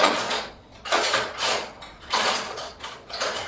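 Cutlery and kitchen utensils rattling and clinking in an open kitchen drawer as it is rummaged through for a knife, in four bursts about a second apart.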